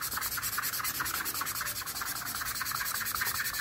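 Acrylic paint marker's hard replacement nib rubbing back and forth on notebook paper: faint, quick, even scribbling strokes. The marker is being worked to get its ink flowing, because it has been laying down almost colourless ink.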